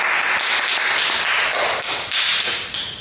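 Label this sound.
applause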